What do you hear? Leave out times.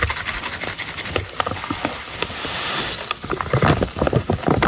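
A spoon stirring and scraping in a small camp pot, likely mixing instant mashed potatoes into just-boiled water, with irregular clinks and scrapes.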